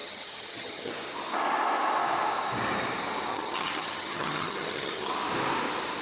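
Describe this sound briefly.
Small toy quadcopter's propellers buzzing in flight, swelling sharply louder several times.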